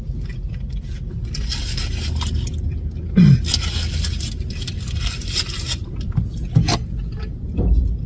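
Paper burger wrapper crinkling and rustling as a cheeseburger is handled and eaten, with chewing underneath. A short hum from the eater comes about three and a half seconds in.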